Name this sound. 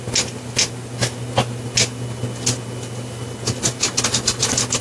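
clicks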